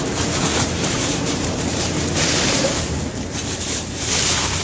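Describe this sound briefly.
Packing material rustling and crackling as it is handled and pulled off a ceramic planter.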